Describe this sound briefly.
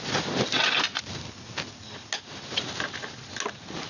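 Nylon cable ties being zipped tight around wiring and their tails snipped off with scissors: a scatter of short rasps and snips among hand-handling noises.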